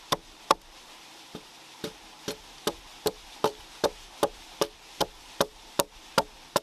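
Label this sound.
tool strikes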